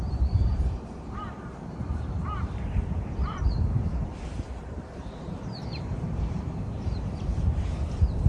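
A crow cawing three times about a second apart, with a few faint high bird chirps, over a steady low rumble.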